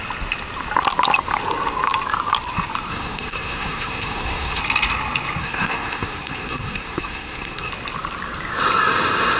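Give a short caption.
Scuba regulator breathing heard underwater.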